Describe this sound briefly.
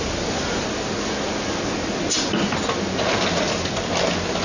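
Steady rush of strong wind.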